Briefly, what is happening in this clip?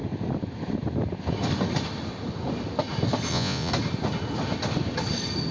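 Passenger train coach running at speed, its wheels rumbling on the rails, heard through the open coach window.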